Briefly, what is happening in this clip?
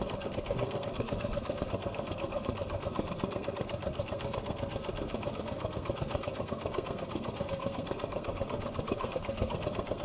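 Old single-cylinder marine engine running steadily with an even putt-putt-putt.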